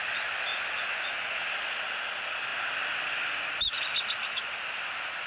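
Bald eagle call: a quick run of about seven high, piping notes about three and a half seconds in, the first the loudest and the rest fading. Steady outdoor hiss underneath.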